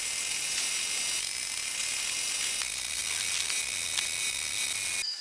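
Compressed-air spray gun spraying paint onto a motorcycle engine cover: a steady hiss with a low rumble beneath, cutting off near the end.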